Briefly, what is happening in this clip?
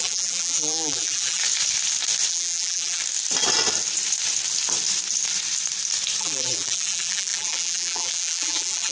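Chopped onion sizzling in hot oil in a steel wok, with a steady sizzle and the scrape and knock of a metal spatula stirring it now and then.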